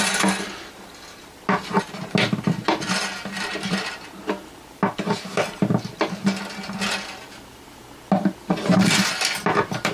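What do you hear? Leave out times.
Bridge pins being pried out of an acoustic guitar's bridge with a string tool and the old strings pulled out through the bridge holes: irregular small clicks and clinks, with short scraping rustles as the strings are drawn out.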